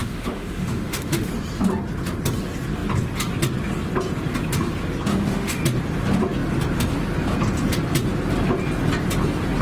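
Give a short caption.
Train running, heard from inside the carriage: a low rumble with scattered clicks and rattles from the wheels on the track.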